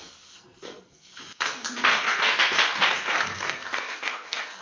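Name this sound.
audience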